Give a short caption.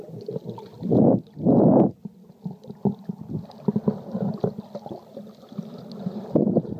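Muffled underwater sloshing and rumbling picked up by a phone sealed in a waterproof case.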